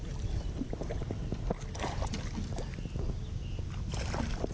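Steady low wind rumble on the microphone, with a few light clicks and knocks scattered through it.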